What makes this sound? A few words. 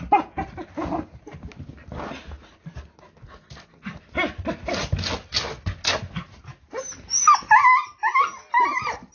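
dog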